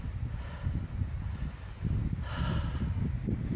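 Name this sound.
breathing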